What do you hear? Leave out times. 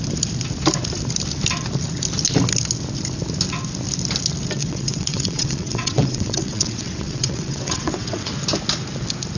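Firewood burning in a Dutch West Elite wood stove with its stovepipe damper closed: irregular crackling and popping over a steady low rumble.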